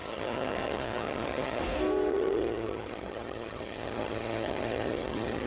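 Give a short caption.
CSX AC44CW 446's Nathan K5LA five-chime air horn sounding weak.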